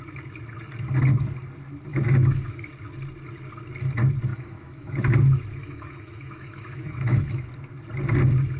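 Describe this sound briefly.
Sculling quad rowing shell under way.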